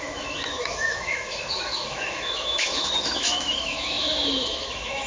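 Small birds chirping with short, scattered calls, and a few brief clicks, the sharpest about three seconds in.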